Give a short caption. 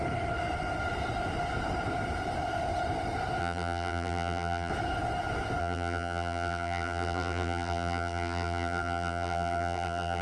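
A JR Chuo Line E233-series electric commuter train running and gathering speed. Its traction motor whine rises slowly and steadily in pitch over the constant rumble of the wheels on the rails.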